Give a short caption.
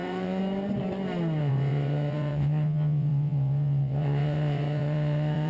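Chevrolet Chevy race car's four-cylinder engine, heard from inside the cockpit, running at high revs on a steady note for long stretches.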